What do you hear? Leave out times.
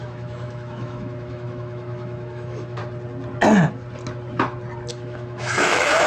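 Slurping through a straw from a small plastic drink bottle.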